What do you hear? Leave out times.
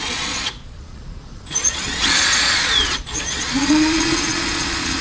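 Cordless drill boring a hole in a Ford Bronco's metal roll bar for a nutsert. It runs in four spurts.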